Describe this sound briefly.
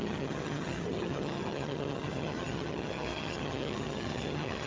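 CN freight train of covered hopper cars rolling past close by, the wheels clattering loudly.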